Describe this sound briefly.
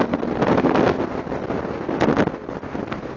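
BMW R 1200 GS Adventure's boxer-twin engine running at speed on a rough gravel track, nearly buried under heavy wind buffeting on the helmet microphone.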